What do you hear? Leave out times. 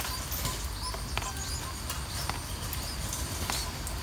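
Scattered raindrops dripping and tapping on leaves.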